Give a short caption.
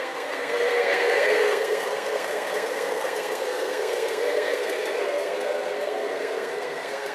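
Lionel F3 ABA O-gauge model diesel locomotive set starting off suddenly and running on three-rail track: a steady motor whir with wheels rumbling on the rails.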